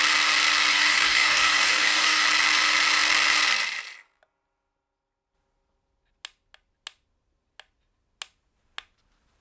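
Small 12 V scooter starter motor running unloaded off a battery through a spur-gear reduction, with a steady high whine over a lower hum. The output spins at about 4,500 RPM, which puts the motor itself at about 18,000 RPM. Power is cut about four seconds in and it spins down quickly, followed by a scattering of sharp clicks.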